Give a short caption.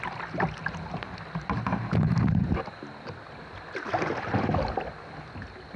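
Kayak on a shallow creek: paddle strokes and water splashing and lapping around the plastic hull.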